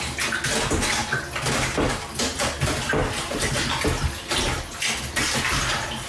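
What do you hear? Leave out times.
Raw chicken pieces being washed by hand in a plastic colander in a stainless steel sink.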